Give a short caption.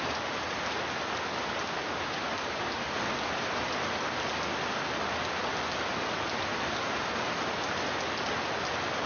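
Heavy rain falling steadily on a metal roof: a dense even hiss with individual drops ticking sharply here and there. No thunder is heard.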